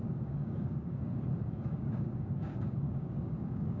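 Steady low rumble of a jet airliner's cabin at cruise altitude, heard from a window seat. A short sharp click comes near the end.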